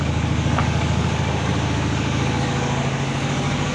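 Steady low hum of an engine running at idle, even and unbroken, with a brief tick about a second in.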